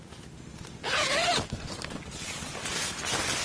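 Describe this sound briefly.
Tent door zipper pulled in several short runs.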